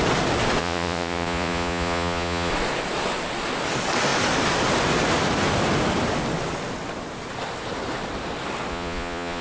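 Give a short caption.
Sea surf breaking and washing against a rock breakwater: a continuous rushing wash that swells and eases as each wave breaks.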